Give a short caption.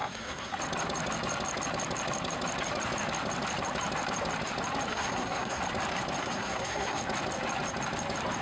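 Vintage stationary engine running.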